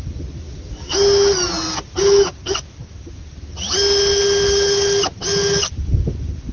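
Small Milwaukee cordless drill whining in a few short bursts, then running steadily for about two seconds, its bit set into a plastic lane gutter.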